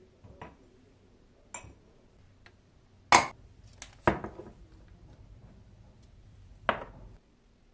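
Glasses, jars and a bottle being set down on a granite countertop: about eight separate knocks and glassy clinks, the loudest about three seconds in.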